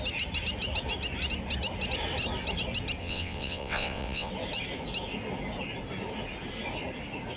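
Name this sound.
bird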